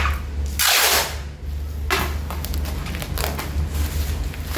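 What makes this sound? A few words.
packing tape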